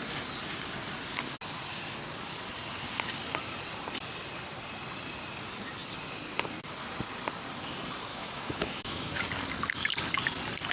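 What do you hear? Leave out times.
Water trickling and splashing.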